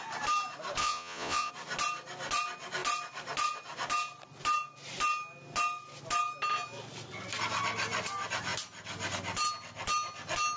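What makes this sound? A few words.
hammer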